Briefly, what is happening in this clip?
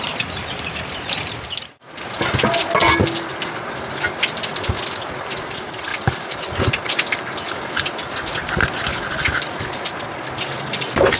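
Chicken calls.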